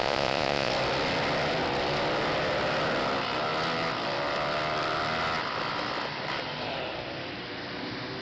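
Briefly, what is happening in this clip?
A group of small motorcycle engines revving hard, loud and close, as the bikes pull away from a standing start.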